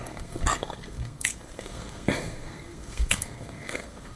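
A person chewing a mouthful of food close to the microphone, quietly, with a few soft, sharp mouth clicks spread unevenly through the chewing.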